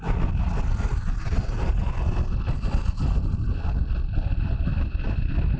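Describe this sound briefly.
Loud, steady wind buffeting on the microphone of a Triumph Tiger Sport 660 ridden at speed, with the bike's three-cylinder engine running underneath.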